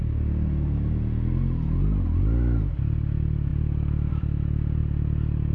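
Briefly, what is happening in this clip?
Motorcycle engine running steadily at idle.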